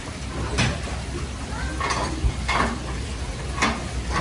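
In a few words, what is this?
clicks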